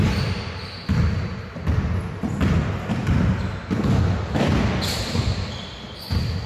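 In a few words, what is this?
basketball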